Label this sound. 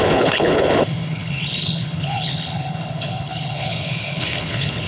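outdoor ambience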